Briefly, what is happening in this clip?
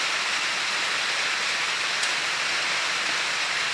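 A bird chirps over and over with a run of sharp knocks.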